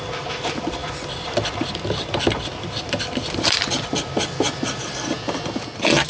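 Homemade ACME TR8x8x2 tap, ground from a piece of lead screw, being turned by hand in a tap wrench into a PTFE nut block: faint scratchy scraping and small ticks as it cuts the thread, with a sharp click about three and a half seconds in and another about five and a half seconds in.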